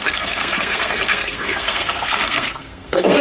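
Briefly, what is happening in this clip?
Tamarind juice poured in a stream into a large metal cooking pot of curry masala, splashing as the pot fills.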